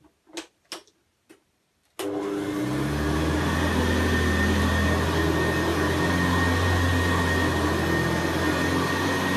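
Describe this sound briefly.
Hoover Senior Ranger U4002 upright vacuum cleaner: after a few faint clicks.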